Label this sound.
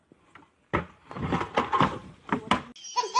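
baby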